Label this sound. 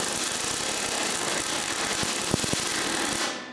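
welder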